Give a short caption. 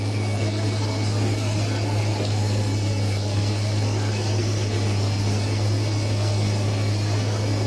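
Track-laying machine running with a steady low drone.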